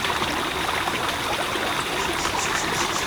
Soundscapes > Nature
River/Creek Water Ambience
Sorry for the handling noises at the start and end of the clip! This clip was recorded with a Zoom H1N microphone. There are a few different bird calls through the clip, but of course the focus is the creek. This is specifically the sound of a tiny little waterfall, but hopefully it has many diverse water-based uses.
Creek, Bubbling, Birds, Water, Stream, Brook, River